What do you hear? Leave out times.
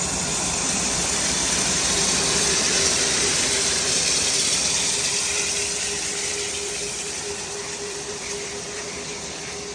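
Airbus A380's four Rolls-Royce Trent 900 turbofans running at taxi power: a steady jet rush with a high whine and a low steady hum.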